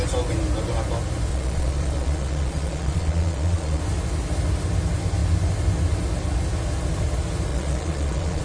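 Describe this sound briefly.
Steady low machine rumble.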